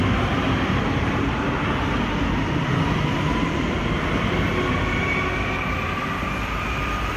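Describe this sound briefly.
Electric S-Bahn train pulling away and accelerating: its traction motors give a whine that climbs slowly in pitch as it speeds up, over a steady low rumble that fades gradually as the train moves off.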